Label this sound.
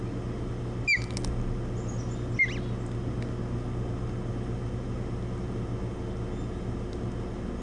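osprey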